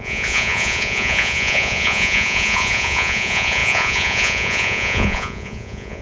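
Kitchen sink faucet running in a steady stream for about five seconds, then shut off.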